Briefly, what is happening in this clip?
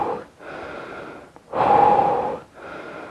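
A man breathing deeply and steadily through a held wall sit.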